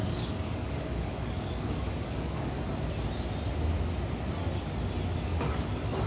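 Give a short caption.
Steady city night ambience: a low, even hum of traffic.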